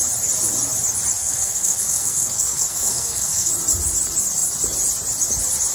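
A colony of bats roosting in a cave, chittering in a continuous shrill, high-pitched din, with a couple of faint low knocks past the middle.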